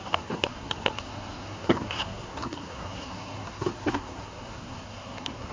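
Camera handling noise: scattered light clicks and knocks as a camcorder is moved and set on a tripod, over a steady low hum.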